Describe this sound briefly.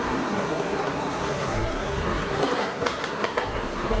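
Doosan DX380LC tracked excavator's diesel engine and hydraulics running steadily while its grapple handles armour rocks.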